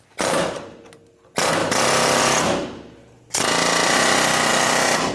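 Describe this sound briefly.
Pneumatic air chisel hammering in about ten short bursts against the rusted steel sleeve of a worn axle pivot bushing, the last two bursts longer. It is loosening the sleeve, which broke away from the inside of the badly worn bushing and stayed stuck in the axle eye.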